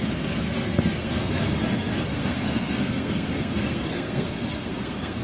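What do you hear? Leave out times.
Union Pacific freight train's cars rolling past: a steady rumble of steel wheels on rail.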